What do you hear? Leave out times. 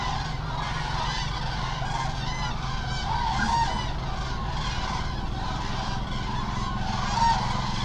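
A huge flock of Eurasian cranes calling, a dense unbroken chorus of many overlapping calls.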